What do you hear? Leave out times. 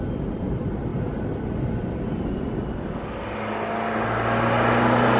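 Steady background hiss.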